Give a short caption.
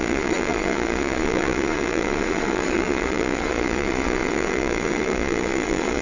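Steady jet engine and airflow noise of a Ryanair Boeing 737, heard from inside the cabin during the final approach to landing, with the ground close below.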